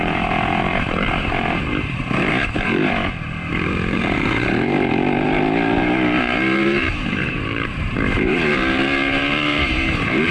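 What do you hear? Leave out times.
2024 Yamaha YZ250F's 250 cc single-cylinder four-stroke engine under hard riding, revving up and easing off again and again, its pitch climbing with each burst of throttle.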